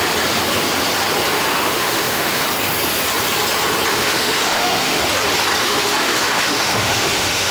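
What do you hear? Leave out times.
Thunder Mountain mine-train roller coaster running fast along its track: a steady rushing noise of the train's wheels and the wind past the riders.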